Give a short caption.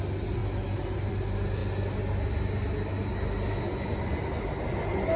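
Singapore MRT Circle Line train running at speed, heard inside the carriage: a steady low rumble of wheels and running gear.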